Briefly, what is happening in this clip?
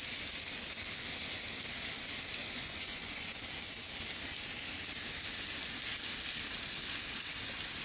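Steady, unbroken rain-like hiss, strongest in the high range.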